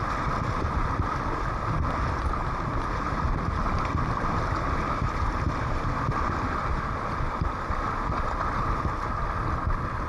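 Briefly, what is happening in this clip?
Fast river water rushing and splashing around a kayak running a riffle, with scattered low knocks throughout.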